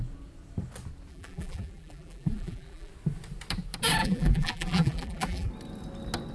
Lange Str., Hamm, Germany - national easter bells...
Easter bells of all the churches synchronized under pandemic... (the bell nearby, beyond corona, just happens to be in need of repair… )
Nordrhein-Westfalen, Deutschland, 12 April, ~10:00